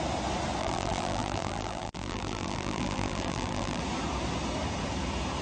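Steady airliner cabin noise inside a Boeing 777-200LR, mostly the air-conditioning airflow, with a split-second dropout about two seconds in.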